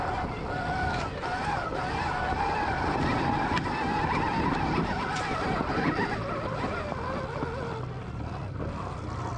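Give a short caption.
Stark Varg electric dirt bike riding at speed: the electric motor's whine wavers up and down in pitch with the throttle, over a steady rumble of tyres on a rocky, leaf-covered trail and wind on the microphone.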